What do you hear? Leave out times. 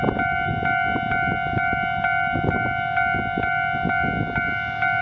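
A level-crossing warning bell ringing steadily in regular strokes while a train approaches and passes.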